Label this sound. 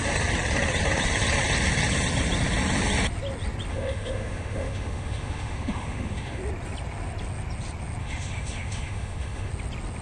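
bird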